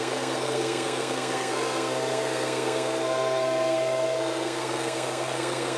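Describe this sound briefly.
Stihl BG 86C two-stroke handheld leaf blower running steadily, its engine and fan giving a loud, even blowing hum that swells slightly now and then.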